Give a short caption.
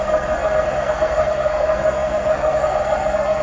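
CNC-converted lathe running steadily while turning a plastic bar, with a constant whine from its drive motors and spindle as the tool takes the cut.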